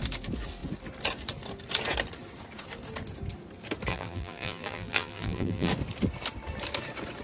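Irregular clicks and knocks, scattered through, with several louder ones.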